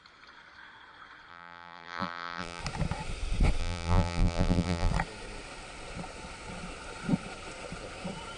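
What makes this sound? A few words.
waterslide water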